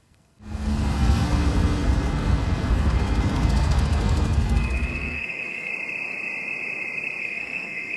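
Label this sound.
crickets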